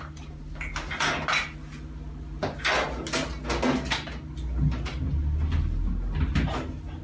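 Irregular clinks, knocks and rattles of metal tools and parts being handled and set down in a workshop, over a steady low hum.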